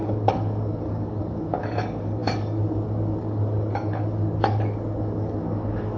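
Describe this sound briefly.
Scattered sharp metallic clicks and clinks of a hand wrench working the wheel nuts, over a steady low hum.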